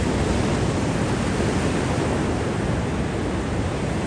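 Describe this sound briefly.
Ocean surf breaking and washing up a sandy beach, a steady wash of noise.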